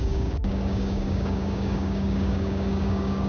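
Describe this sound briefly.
Steady low drone of a ferry's engines and onboard machinery heard on board, with a constant hum.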